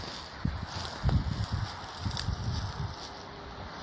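Footsteps over dry grass and stubble, a series of irregular low thuds with rustling and a couple of sharp clicks, over steady outdoor wind hiss.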